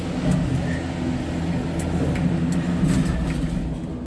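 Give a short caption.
Cable car cabin pulling out of the station: a steady low mechanical hum and rumble from the station's wheels and drive machinery, with a few light knocks.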